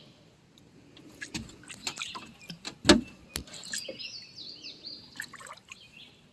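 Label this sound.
birds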